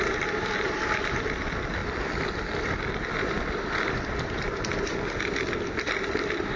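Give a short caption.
Wind buffeting the microphone of a camera mounted on a Brompton folding bike ridden at speed, with a steady rush of tyre and road noise and scattered small clicks and rattles.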